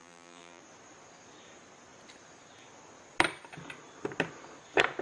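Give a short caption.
Metal hand tools being handled: scattered clicks and clinks of chrome sockets, an adapter and a ratcheting ring wrench.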